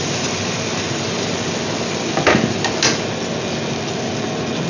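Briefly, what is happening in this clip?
Crepe batter sizzling on a hot round crepe griddle.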